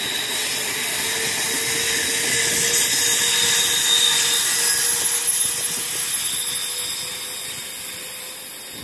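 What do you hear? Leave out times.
SBB double-deck passenger train rolling past along a station platform: steady wheel-on-rail running noise with hiss, growing louder towards the later part.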